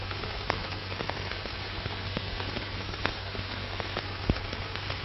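Steady hiss and low hum of an old 1940s film soundtrack, with a few scattered faint clicks.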